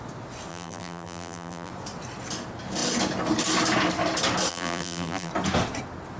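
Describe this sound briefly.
A long T-handle socket wrench loosening the exhaust bolts on a Kawasaki KLX140 dirt bike: sharp metallic clicks of the tool on the bolt.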